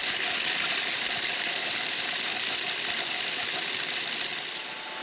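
Food processor running, its blade grinding pieces of bittersweet chocolate into fine particles: a steady whirring motor under a dense gritty rattle of chocolate against the blade and bowl, easing slightly near the end.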